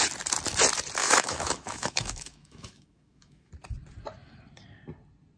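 Foil wrapper of a hockey card pack being torn open and crinkled by hand, a dense run of crackles for about three seconds. After that come only a few faint ticks as the cards are handled.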